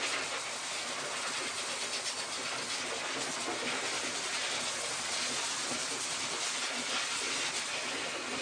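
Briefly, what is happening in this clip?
Corded electric grooming clippers running, the blade shearing through a Husky's thick double coat with a steady hiss.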